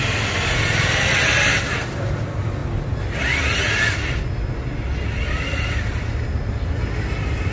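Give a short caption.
Electric motor and gear drivetrain of an RC rock crawler whining as it drives, the whine rising and falling in pitch with the throttle, over a steady low rumble.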